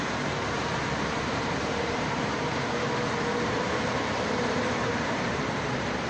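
Small dump truck loaded with sand, its diesel engine running steadily as the truck drives slowly forward.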